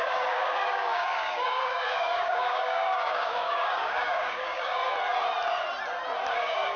Speech > Conversation / Crowd
Group of people (bit more than 20) yelling and screaming at an fight (acting, of course). Gear: Zoom H4n Built in XY Mics